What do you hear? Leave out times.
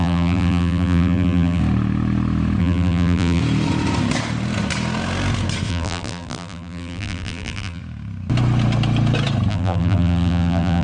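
Suzuki KingQuad ATV's single-cylinder engine running under throttle as it lurches along on square wheels, with clattering knocks from the bouncing machine.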